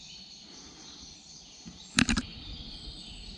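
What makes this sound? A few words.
birds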